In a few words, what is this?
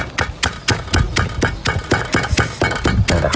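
mortar and pestle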